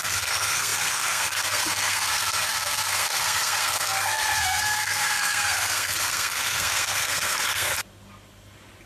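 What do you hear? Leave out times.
Small spice-coated whole fish sizzling as they fry in oil in a nonstick wok.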